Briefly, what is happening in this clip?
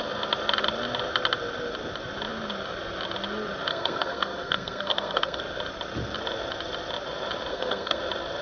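Electric motor and propeller of a 60-inch Extreme Flight Edge 540 aerobatic RC plane buzzing as it flies, with a low hum that comes and goes as the throttle changes and scattered crackles.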